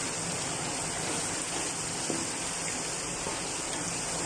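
Sliced onions and quartered shallots frying in hot oil in a wok, a steady sizzle.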